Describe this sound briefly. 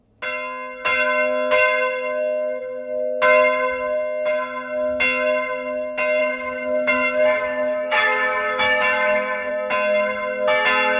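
Swinging church bells heard from inside the bell tower.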